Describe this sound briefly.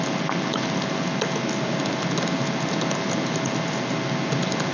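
Computer keyboard keystrokes, faint and sparse: about ten separate key clicks at irregular intervals, with a few close pairs, over a faint steady hum.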